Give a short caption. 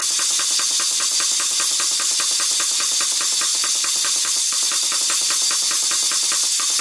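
Compressed air hissing from a blow gun into the steam chest of a model Southworth 12-inch steam pump under test.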